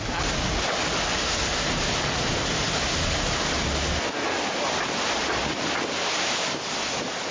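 Steady rush of wind and water on the deck of the Banque Populaire 5 maxi trimaran sailing fast at night. Wind buffets the microphone with a heavy low rumble that drops away about four seconds in.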